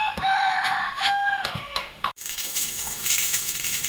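A long pitched call in a few held parts for about two seconds. After a sudden cut, a garden hose sprays water over a horse's head and coat in a steady hiss.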